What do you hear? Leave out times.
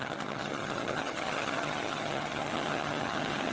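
Two nitro-burning Funny Car drag-racing engines running on the starting line, a loud, dense, ragged roar.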